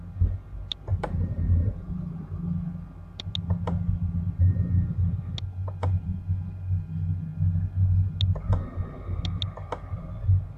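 Computer mouse clicks, some single and some in quick pairs, as circles are placed in CAD software, over a low steady hum.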